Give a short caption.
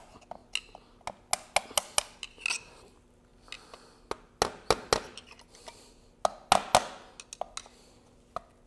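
Small hammer tapping a screwdriver held against a snap ring: many light, sharp metallic taps in irregular runs, driving the ring into its groove in a Vilter screw compressor's shaft seal housing.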